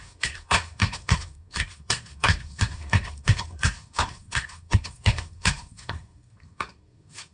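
A quick, even run of sharp taps or knocks, about three a second, thinning to a few scattered ones about six seconds in.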